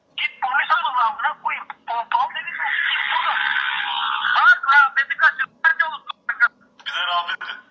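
Voices of a phone call, heard as thin, narrow-band telephone speech. There is a denser stretch of talk about a third of the way in.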